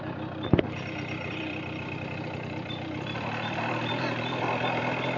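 A motor vehicle engine running steadily, with one sharp click about a second in.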